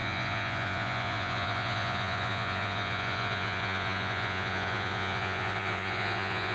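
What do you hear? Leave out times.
Tractor diesel engine running steadily, with the rushing hiss of its air-blast sprayer blowing mist over the trees.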